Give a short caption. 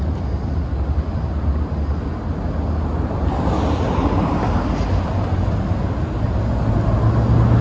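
City street traffic: a steady low rumble of engines and tyres, with several vehicles swelling past in turn.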